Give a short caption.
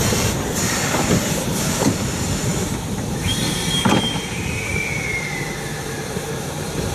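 Steady hiss of steam from a Blanc-Misseron 020+020 Mallet metre-gauge steam tank locomotive standing with steam up.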